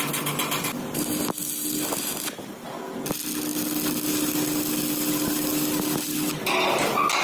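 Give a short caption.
Metalworking sounds: repeated hammer knocks on steel, irregular and dense through most of the stretch. A steady machine hum starts and stops several times.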